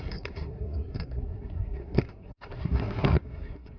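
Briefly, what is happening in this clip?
Lake water sloshing and splashing around the legs of a man wading in the shallows.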